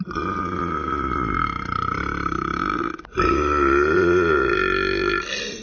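A woman burping: two long, drawn-out belches. The first lasts about three seconds, then there is a brief break and a second one of about two seconds.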